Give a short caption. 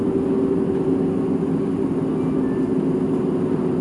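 Interior running noise of an Isuzu Erga Mio city bus under way: the diesel engine and drivetrain hum, with a whine that shifts in pitch as the bus changes speed.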